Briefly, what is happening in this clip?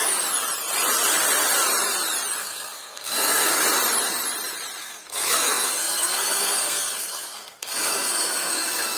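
Atlas corded drill's motor run in about seven trigger pulls, each a loud high whine that winds down with a falling pitch when released. It runs without cutting out: the loose contact in its cord is repaired.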